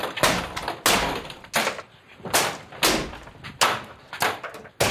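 A rapid run of heavy bangs and crashes, about nine in all, one every half second to second, each followed by a short clattering ring, as junk and objects are thrown and smashed around a cluttered room.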